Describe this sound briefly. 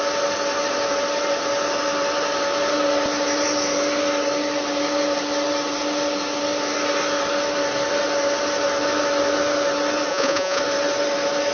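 Handheld hair dryer running steadily: a constant blowing hiss with an even motor whine.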